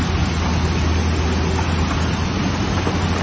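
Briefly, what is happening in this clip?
Muddy floodwater rushing in a torrent over a washed-out embankment, a loud, steady roar of water.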